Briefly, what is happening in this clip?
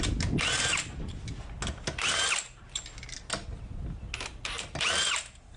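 Cordless impact wrench spinning lug nuts off a car wheel in several short bursts, each with a whine that rises and falls, with sharp clicks in between.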